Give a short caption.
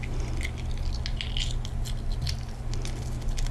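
Rapid fingernail tapping and scratching on ice cubes close to the microphone, a quick run of crisp clicks, over a steady low hum.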